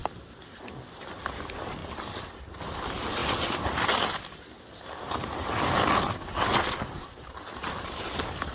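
Skis sliding and carving through snow in a run of turns: a rushing hiss that swells and fades several times.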